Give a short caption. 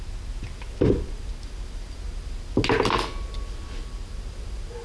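Hands working a bar clamp and small pen-kit parts.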